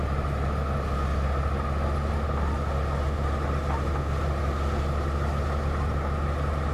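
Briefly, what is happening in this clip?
Diesel engine of a heavy earthmoving machine running steadily, with a low drone and a steady whine above it.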